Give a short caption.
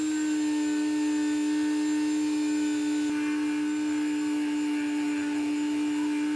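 Handheld rotary tool with a sanding drum spinning at high speed, a steady motor whine, grinding rust off a steel wrench's jaw.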